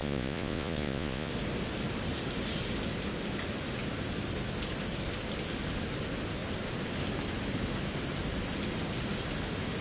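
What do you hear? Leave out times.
Strong wind buffeting the microphone as a steady low rumble, with the hiss of rain underneath.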